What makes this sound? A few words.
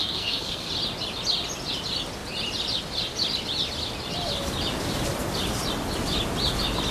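birds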